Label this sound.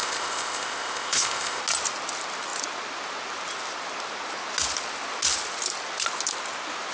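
wood chopping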